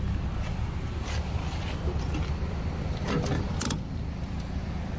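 Sharp click of a 2008 Honda CR-V's fuel door release lever being pulled, then, about three seconds later, a quick cluster of metallic clicks and rattles as the sprung fuel filler door is handled and swung open by hand. A steady low rumble runs underneath.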